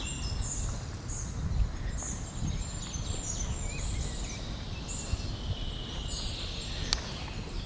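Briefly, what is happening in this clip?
Small songbirds chirping and singing on all sides in a mountain meadow.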